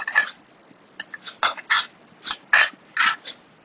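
Spoonfuls of granulated sugar pouring onto diced apples in a saucepan, heard as irregular clusters of short, crisp patters and clicks.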